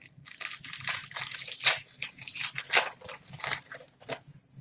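Foil wrapper of an Upper Deck hockey card pack crinkling and crackling in the hands as it is torn open, a rapid run of sharp crackles that stops about four and a half seconds in.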